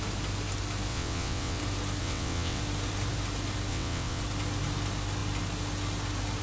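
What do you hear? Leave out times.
Zucchini and tomato slices sizzling on a baking tray in a hot oven: a steady hiss with scattered small crackles over a low steady hum.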